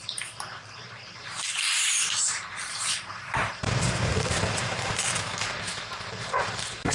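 Small hand iron sliding and pressing on a folded cotton strap with soft hissing swishes, then a knock a little over halfway through and rustling as the fabric strip is handled.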